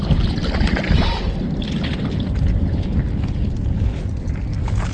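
A hooked fish splashing at the water's edge as it is reeled in and pulled onto the sand, over a steady rumble of wind on the microphone.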